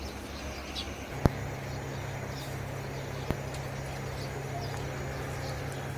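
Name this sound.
rooster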